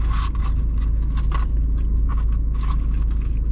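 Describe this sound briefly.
Steady low rumble of an idling car with its air conditioning on, heard from inside the cabin. Over it come irregular bursts of paper rustling and chewing as fries are taken from a paper carton and eaten.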